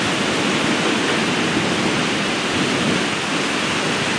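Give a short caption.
Ocean surf breaking and washing ashore: a steady rush of noise that swells slightly from time to time.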